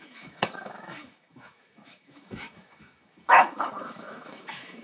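Small dog growling and barking while it scrambles frantically about on a bed, with one loud bark about three and a half seconds in.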